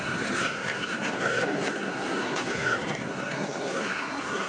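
Kubota DC70 combine harvester's diesel engine running steadily with its header clogged, a wavering high whine over the engine noise and scattered clicks and rattles.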